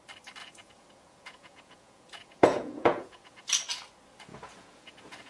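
Light clicks and clatter of a ring of plastic measuring spoons and a plastic measuring cup being handled and knocked against each other and the wooden cutting board, with a few louder knocks about two and a half and three and a half seconds in.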